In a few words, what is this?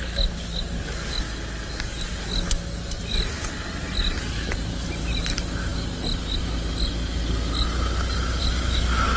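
chirping animal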